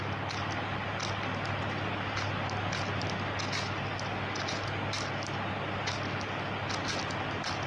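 Lutino budgerigar pecking at and cracking seed, heard as small sharp clicks at irregular intervals over a steady background hiss and low hum.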